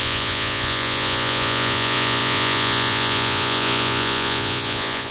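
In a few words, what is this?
rotary hammer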